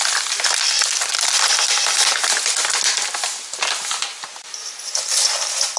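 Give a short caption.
Sliced quince and granulated sugar being tossed together by hand in a stainless steel bowl: a continuous gritty rustle and crunch of sugar and fruit slices, with small knocks against the bowl.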